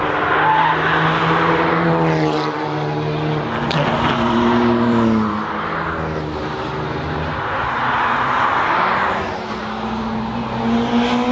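Road cars driving through a corner one after another, about three in turn, each engine note dipping and then rising as the car slows for the bend and pulls away, with tyre and road noise swelling as each passes.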